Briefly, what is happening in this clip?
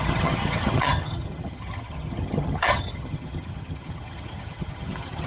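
Morooka MST800 tracked carrier's diesel engine running, with about seven sharp, ringing blows at uneven intervals from the WRAG Thrift post driver's hammer striking a post.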